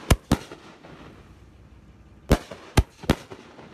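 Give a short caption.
Maddox Double Barrel 9-shot 500 g firework cake firing.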